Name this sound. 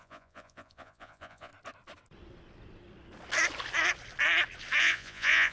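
dog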